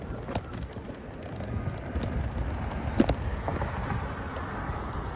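Wind rushing and buffeting over the microphone of a moving ride, with a few sharp knocks and rattles as it goes over bumps. The loudest knock comes about three seconds in.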